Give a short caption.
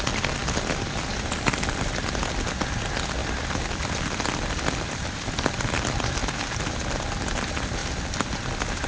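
Heavy rain pattering steadily on an umbrella, with a low wind rumble on the microphone.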